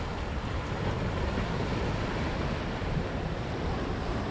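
Steady rush of sea surf on a rocky shore, mixed with wind on the microphone, without any distinct events.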